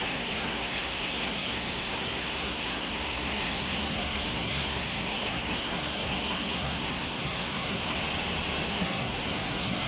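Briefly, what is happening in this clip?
Heavy rain pouring down and floodwater rushing along a street, a steady hiss of water with no let-up.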